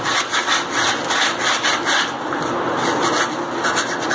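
A green scouring pad scrubbed hard against a wet, soap-soaked tea strainer, in quick rhythmic scraping strokes, several a second, to scour off tea stains.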